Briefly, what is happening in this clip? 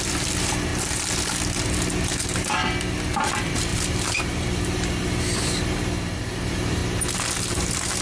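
Aluminium foil crinkling and rustling in bursts as a baked cake is lifted out of its metal baking tin in the foil liner.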